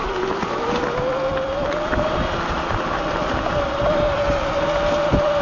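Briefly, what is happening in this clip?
Sur-Ron electric dirt bike's motor whining while riding.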